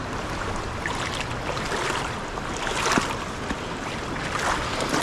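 Rushing water of a high-running trout stream, a steady rushing hiss.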